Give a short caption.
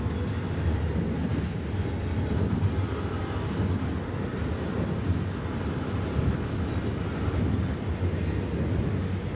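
Canadian Pacific GE ES44AC and AC4400CW diesel locomotives rumbling as they approach and pass, sounding two long horn blasts.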